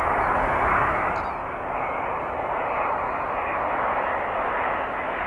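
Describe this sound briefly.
Jet noise of an Airbus A350-941 on final approach, its Rolls-Royce Trent XWB engines at approach power.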